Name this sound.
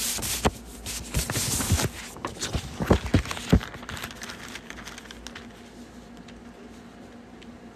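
book pages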